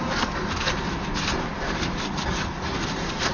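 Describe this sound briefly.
Gloved hand and rag rubbing and scraping around the metal hub of a motorcycle rear wheel, a run of short, irregular scrapes and clicks.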